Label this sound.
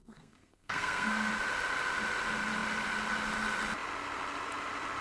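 lathe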